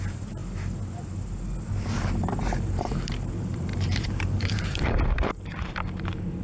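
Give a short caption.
Double chairlift running.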